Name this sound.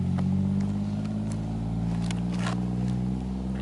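vehicle engine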